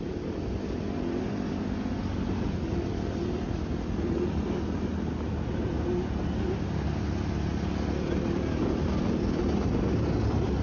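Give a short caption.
Off-road engines of a group of quads and a dirt bike running steadily on the move.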